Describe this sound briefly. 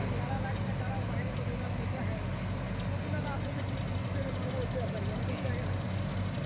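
Dredging machine's diesel engine and water pump running steadily, a deep even hum that does not change.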